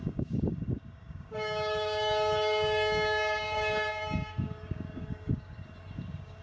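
WDP-4D diesel locomotive sounding its horn: one long, loud chord-like blast of about three seconds, starting about one and a half seconds in, over the low rumble of the approaching train, with low thuds before and after.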